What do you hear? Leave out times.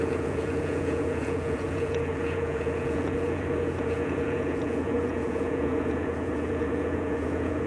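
Pielstick diesel engine of a locomotive hauling a passenger train, running steadily under power, mixed with wheel and track noise of the moving train.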